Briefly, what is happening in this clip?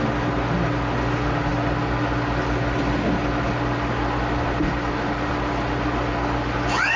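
Steady hum of a pool pump running.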